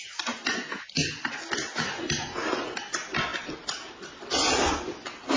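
Close-up eating sounds: noodles slurped and chewed, a dense run of wet clicks and smacks, with a longer slurp about four seconds in.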